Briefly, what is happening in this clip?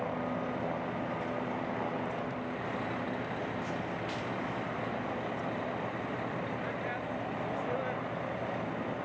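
Heavy truck engine running steadily at constant speed, powering the crane boom that holds a wrecked car aloft on slings.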